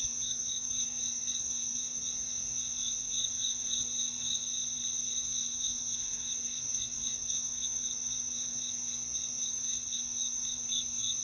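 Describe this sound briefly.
Night chorus of insects, crickets among them: one continuous high trill with a rhythmic pulsing chirp below it that swells and fades.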